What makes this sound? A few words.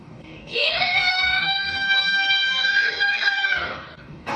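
toddler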